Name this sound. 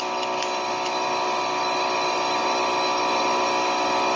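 machine hum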